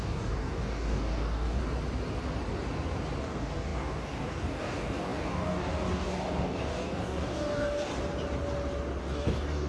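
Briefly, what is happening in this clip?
Large buses' diesel engines running as they move through the terminal yard.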